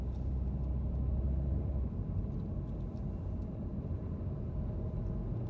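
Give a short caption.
Car driving through city traffic: a steady low rumble of engine and tyre noise with a low drone that comes and goes.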